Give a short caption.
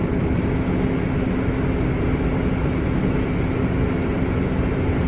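Steady hum and low rumble of an idling car, heard from inside it, with a constant drone that does not change.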